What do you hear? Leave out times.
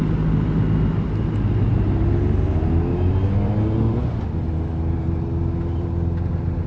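BMW R1250 RT's boxer-twin engine pulling uphill.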